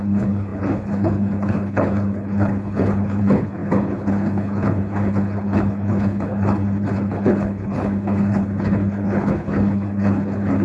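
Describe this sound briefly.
Daewoo DWD-FT1013 front-loading washing machine turning its drum in the wash phase: a steady motor hum with wet laundry tumbling and many small knocks.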